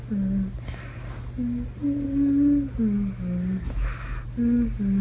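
A voice humming a slow, lullaby-like tune in short phrases, each stepping down in pitch and ending on a longer held note, over a steady low hum.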